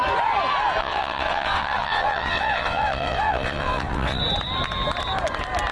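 Spectators at a youth football game shouting and cheering as a ball carrier breaks into the open, with repeated excited yells. A little past four seconds in, a steady high referee's whistle sounds for about a second, blowing the play dead.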